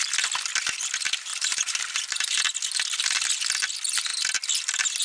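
Continuous rapid rattling and jangling: many small hard clicks close together, with no low rumble underneath.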